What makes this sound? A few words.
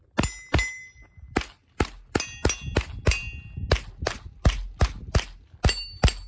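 rifle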